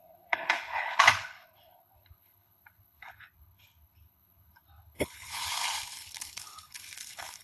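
Turmeric leaves wrapped around fish rustling and crackling as the parcels are handled and laid in a frying pan: a short crackly burst about half a second in, then a longer, steadier rustle from about five seconds in.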